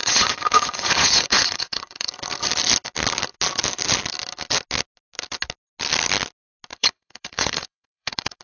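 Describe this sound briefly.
Old silicone sealant being scraped and picked off a BMW headlight housing: irregular rasping scrapes mixed with small clicks and ticks.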